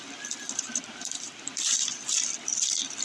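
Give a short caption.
Kurkure snack pieces poured from a crinkly plastic snack packet into a bowl.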